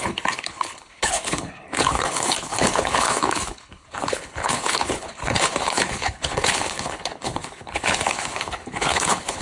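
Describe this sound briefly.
Brown kraft-paper mailing envelope crinkling and rustling in irregular bursts as it is handled and a cardboard model-kit box is slid out of its torn opening.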